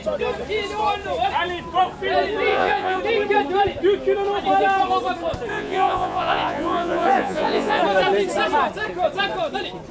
Ambiance au marché de l'Aigle, Zoom H6 et micros Neumann